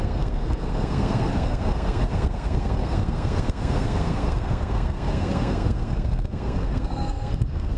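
Steady wind rushing over the microphone from the airflow of a paraglider in flight. A short beep sounds once near the end.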